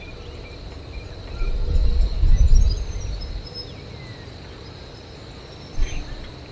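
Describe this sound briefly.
Cordless drill boring holes through black inch poly pipe, running in four short bursts of whine.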